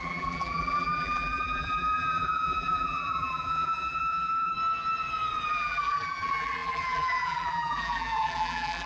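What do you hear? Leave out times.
Several fire engine sirens sounding together as the engines respond code 3, with overlapping wails that rise and fall.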